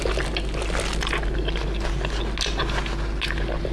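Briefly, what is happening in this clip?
Close-up eating sounds of a person biting and chewing braised pork knuckle skin and meat.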